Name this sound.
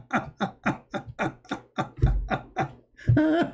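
laughter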